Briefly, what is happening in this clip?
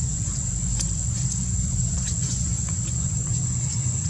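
Forest ambience: a steady high-pitched insect drone over a low rumble, with scattered faint clicks and rustles.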